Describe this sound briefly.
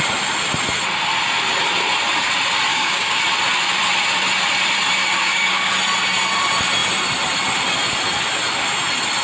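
Sawmill band saw headrig running and ripping bengkirai hardwood: a steady hissing noise whose tone shifts a few times as the cut changes.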